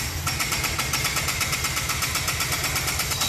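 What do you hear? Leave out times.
Yanmar mini excavator's diesel engine working under load, with a fast, even rattle, while its hydraulic crusher attachment works at broken concrete.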